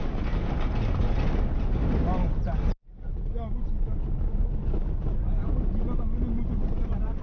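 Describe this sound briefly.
Vehicle engine and tyre noise on a dirt road with wind on the microphone.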